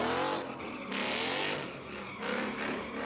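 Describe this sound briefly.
Car tyres screeching as a car is spun in donuts, a long wavering squeal.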